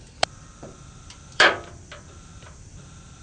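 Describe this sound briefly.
Body-shop tooling working on a car body shell.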